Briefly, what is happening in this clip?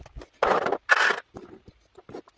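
Clear plastic blister trays and small plastic action-figure accessories being handled.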